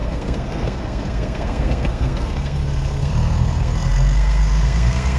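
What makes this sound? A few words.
crane engine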